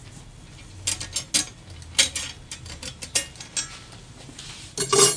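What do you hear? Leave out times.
Metal drapery scrolls and their small nuts and screws being handled by hand: scattered light clicks and clinks of metal parts.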